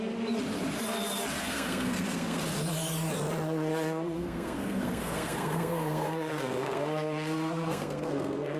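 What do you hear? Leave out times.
Ford Fiesta rally car engine at full attack, revving hard and dropping back repeatedly through gear changes and corners as it approaches and passes.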